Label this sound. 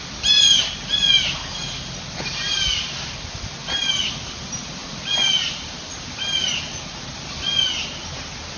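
animal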